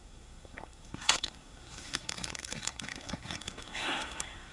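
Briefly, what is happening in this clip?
Close-miked chewing of sweet and sour fish with rice: wet mouth clicks and crunches.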